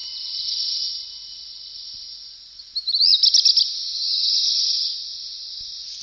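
Shrill insect buzzing, high-pitched and steady, that swells and eases; about three seconds in it starts again with a quick run of rapid pulses before holding on.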